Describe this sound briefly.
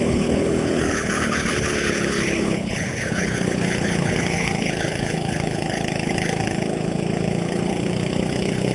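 Go-kart engine heard from on board at speed, its pitch climbing and falling with the throttle through the laps.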